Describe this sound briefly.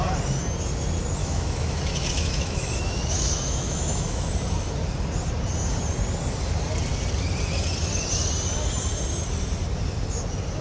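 Radio-controlled oval race cars lapping the track, their motors whining and rising in pitch again and again as they accelerate out of the turns, over a steady low rumble.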